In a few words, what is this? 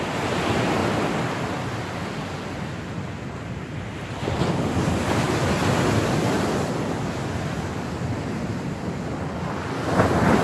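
waves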